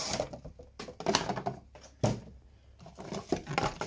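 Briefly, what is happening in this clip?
Cardboard toy packaging and a clear plastic tray being handled and unpacked: irregular rustling and scraping with several sharp knocks.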